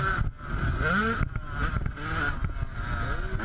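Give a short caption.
Yamaha YZ125 two-stroke single-cylinder motocross engine being ridden hard. Its pitch climbs and drops again and again as the rider revs out, shifts and backs off, heard from the bike itself with rough noise over the engine.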